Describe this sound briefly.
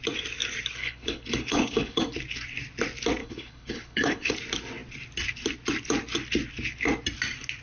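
Kitchen utensils clinking and tapping against bowls and dishes.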